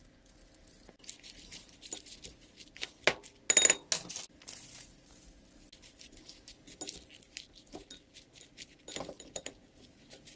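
A utensil working a salad of spinach leaves in a glass bowl: scattered taps, scrapes and leaf rustles. A sharp ringing clink of the utensil against the glass comes about three and a half seconds in, and a lighter one near the end.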